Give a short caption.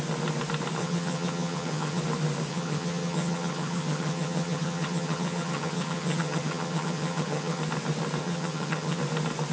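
Small electric motor of a rotating display turntable running with a steady hum.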